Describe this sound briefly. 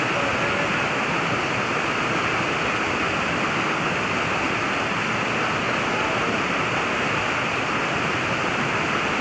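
Shallow rocky stream rushing steadily over a small cascade.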